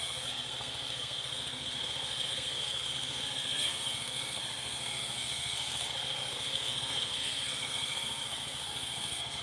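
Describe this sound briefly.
Large band saw running with a steady high whine while it rips rain tree wood into small boards, its cutting noise rising and falling with each pass of the plank.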